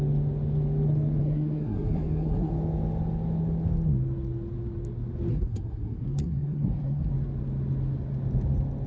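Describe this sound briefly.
Renault Mégane RS Trophy's turbocharged four-cylinder engine pulling hard, heard from inside the cabin over tyre and road noise.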